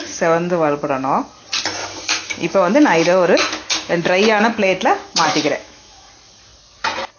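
A slotted metal ladle scrapes and clinks against a metal kadai as roasted dal is stirred and scooped out, with a few sharp clatters. A woman talks over it.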